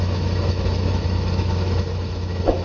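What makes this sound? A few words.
hum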